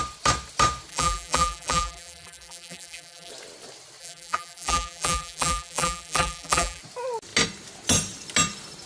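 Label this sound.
hammer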